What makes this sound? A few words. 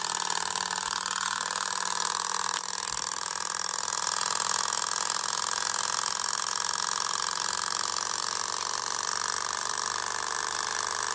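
Stirling engine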